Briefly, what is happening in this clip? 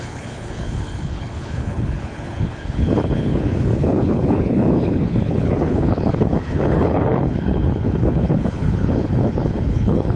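Outdoor city street ambience.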